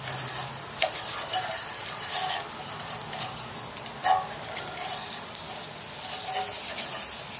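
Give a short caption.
Old gasket material being scraped off the metal flange of the car's rear exhaust joint.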